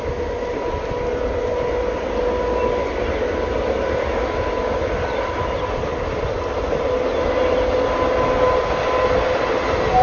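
Passenger train running past across open fields: a steady rumble of wheels on rail with a steady hum from the locomotive, growing gradually louder as it comes nearer. A short higher tone sounds near the end.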